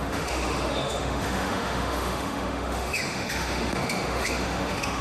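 Badminton shoes squeaking on the court mat during a doubles rally, with a sharp crack of a racket striking the shuttlecock about four seconds in, the loudest sound. A steady hum of the hall lies under it.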